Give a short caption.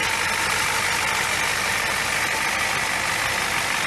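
The truck's 7.3-litre V8 turbo diesel idling steadily.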